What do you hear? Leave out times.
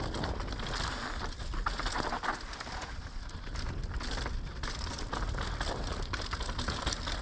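Mountain bike tyres rolling fast over loose gravel and packed dirt on a downhill trail: a constant crunching rattle with many sharp knocks as the bike hits stones and bumps, over a low wind rumble on the microphone.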